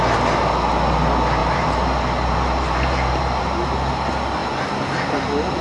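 Steady rush of a shallow stream flowing over stones, with faint voices of people in the background.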